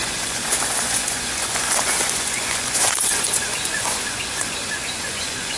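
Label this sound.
bird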